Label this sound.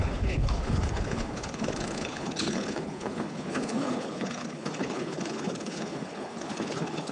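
wind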